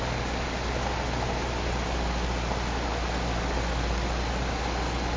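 Cessna 172's piston engine and propeller heard from inside the cabin, running steadily with a deep, even hum and a wash of noise over it.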